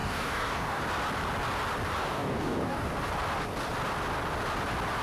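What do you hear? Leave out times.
Yamaha underbone motorcycle at high speed, its engine buried under heavy wind buffeting on a handlebar-mounted camera microphone. Loud, steady and distorted, with no clear engine note.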